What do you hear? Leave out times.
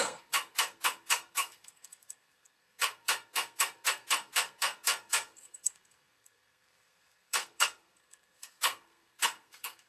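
Hand hammer driving a cape chisel along a mild steel bar held in a vise.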